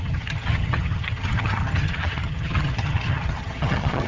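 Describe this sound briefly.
Mountain bike riding fast down a dirt trail: wind buffets the microphone in a heavy, uneven rumble, over a steady hiss of tyres on dirt and gravel with frequent clicks and rattles from the bike.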